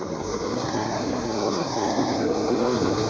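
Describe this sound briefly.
NS VIRM double-deck electric multiple unit passing close by at speed.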